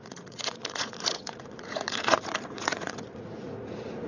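Stiff chrome trading cards being flicked through by hand: a rapid, irregular run of crackly snaps and rustles that dies down near the end.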